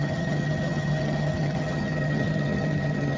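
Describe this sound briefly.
Helicopter in flight, heard from inside the cabin: a loud, steady engine and rotor drone with a constant high whine over it.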